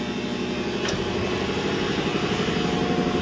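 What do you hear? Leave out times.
Hardinge HC chucker lathe running under power.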